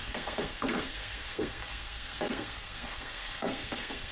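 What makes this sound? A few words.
frying pan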